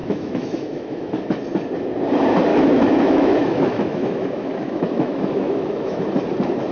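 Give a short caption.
A train hauled by a pair of English Electric Class 20 diesel locomotives running, heard from an open carriage window: a steady dense rumble with wheels clicking over the rail joints.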